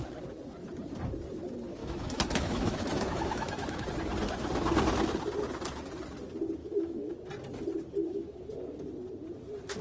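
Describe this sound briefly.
Domestic pigeons cooing continuously in a loft.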